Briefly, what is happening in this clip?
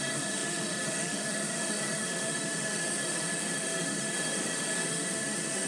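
Steady cabin noise of an AS350 Écureuil single-turbine helicopter in cruising flight: a constant rush of rotor and engine noise with several high steady whining tones over it.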